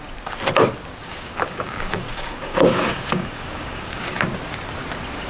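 Fixed-blade knife cutting lemon slices in half on a small cutting board, the blade knocking onto the board a few times; the sharpest knocks come about a half, two and a half and four and a half seconds in.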